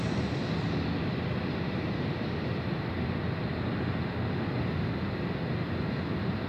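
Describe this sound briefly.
A car driving at highway speed: steady road and engine rumble.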